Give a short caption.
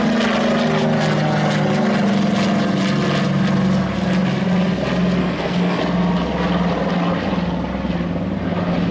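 Douglas DC-3's twin radial piston engines and propellers droning as the aircraft climbs past close overhead.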